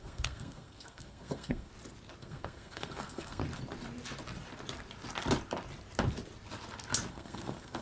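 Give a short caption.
Eating sounds.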